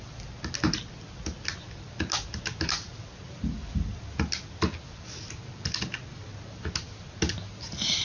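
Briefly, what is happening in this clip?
Keys of a Casio fx-991ES PLUS scientific calculator being pressed as a calculation is typed in: an irregular string of short plastic clicks.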